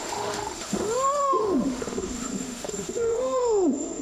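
Orangutan screams: two pitched calls, each rising and then falling over about a second, one after about a second and one near the end. This is a female orangutan protesting and fighting off a smaller male's advances.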